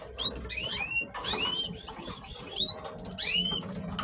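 Canaries calling: a series of short chirps that rise and fall in pitch, about six of them spread over a few seconds, with a few faint clicks among them.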